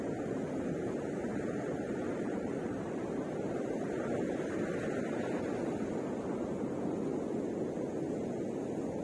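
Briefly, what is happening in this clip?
Ocean surf breaking on a sandy beach.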